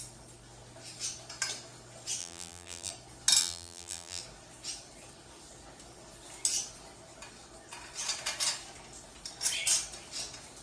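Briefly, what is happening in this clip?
Metal frame of a Roma folding rollaway bed clinking and clanking as it is handled.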